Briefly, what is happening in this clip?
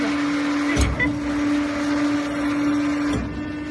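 Bone pressing machine running with a steady motor hum.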